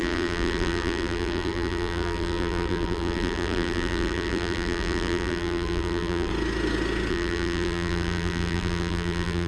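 Drain-jetting machine's engine running at a steady speed while it jets the drain.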